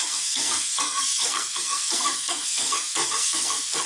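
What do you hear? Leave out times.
Chopped ginger and grated coconut sizzling in oil in a kadai.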